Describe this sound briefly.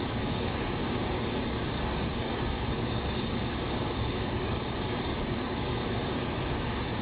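A row of 3D snack extruders running, giving a steady machine noise with a constant high-pitched whine.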